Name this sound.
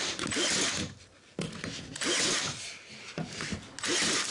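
brad nailer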